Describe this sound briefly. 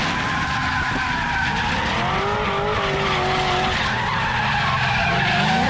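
Drift car's engine revving up and down repeatedly over the continuous hiss of tyres skidding as it slides through a turn.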